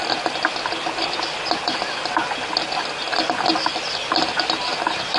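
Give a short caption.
Rain falling, heard as a steady hiss with many irregular sharp taps of drops landing close to the microphone.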